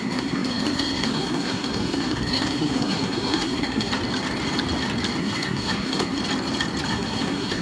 Lisbon, Belém, marina - mast symphony
the rigging of the boats jingling and rattling creating a dense pattern. wind whistling among the masts.